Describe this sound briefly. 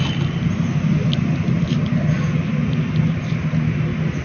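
Steady low mechanical hum.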